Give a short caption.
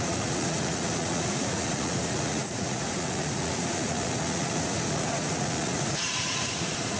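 Bubble-type fruit and vegetable washing machine running, air bubbling up through the water in its stainless steel tank with a steady churning rush.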